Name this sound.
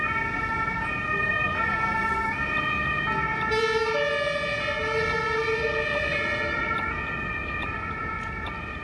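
siren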